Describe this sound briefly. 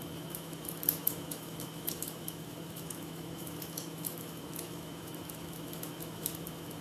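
Wood fire crackling in a cast iron wood stove.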